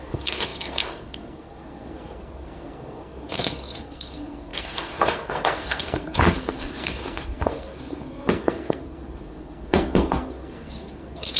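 Scattered light clicks, taps and short rustles from board game pieces and the game board being handled by hand, busiest in the middle.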